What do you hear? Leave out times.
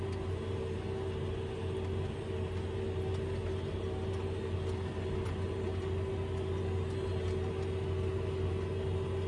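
Farm tractor pulling a planter through a field, heard from inside the cab.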